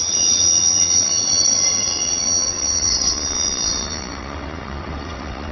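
Steel wheels of Amtrak passenger cars squealing as the cars creep together to be coupled, several steady high-pitched tones at once that fade out about three and a half to four and a half seconds in, over a steady low rumble.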